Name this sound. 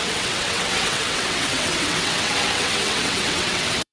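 hiss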